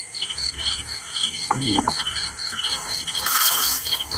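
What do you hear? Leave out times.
Insects calling in the night-time countryside.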